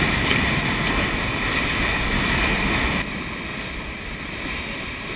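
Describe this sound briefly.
Water rushing and churning along a sailing yacht's hull as it surfs at hull speed, about 9 to 10 knots, with wind buffeting the microphone.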